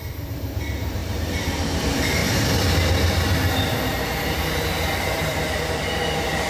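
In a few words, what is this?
passenger train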